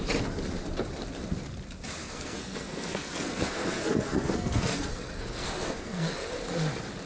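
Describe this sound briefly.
Plastic wrapping, bubble wrap and cardboard rustling and crinkling as things are pulled about in a dumpster, with wind gusting over the microphone.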